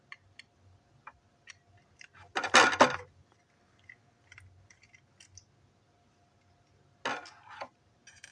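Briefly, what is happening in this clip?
Small plastic and metal toy-train parts being handled and pulled apart on a tabletop: scattered clicks, taps and knocks.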